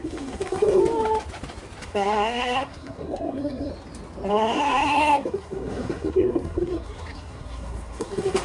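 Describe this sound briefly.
Domestic pigeons cooing over and over, mixed with other short bird calls from a crowded aviary flock and scattered sharp clicks.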